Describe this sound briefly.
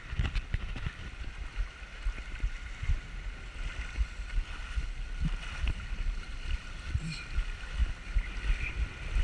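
Water rushing down a waterslide under a sliding rider, heard from a camera riding with the body, a dense rumbling wash.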